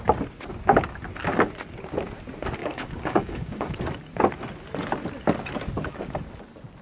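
Footsteps on a wooden boardwalk: hollow knocks at an even walking pace, about two a second.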